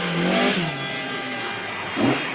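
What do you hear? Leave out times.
Rally car engines revving hard as cars go by one after another, the pitch climbing and dropping again and again through gear changes and lifts off the throttle.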